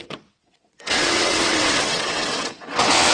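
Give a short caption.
Cordless drill running on a screw in a wooden crate board.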